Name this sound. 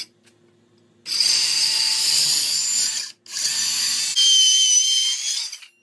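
power saw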